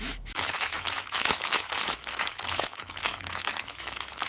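Plastic wrapper of a Lotus Speculoos biscuit packet being crinkled in the hand, a rapid run of crackles that starts about half a second in.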